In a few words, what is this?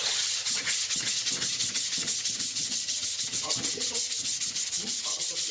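sandpaper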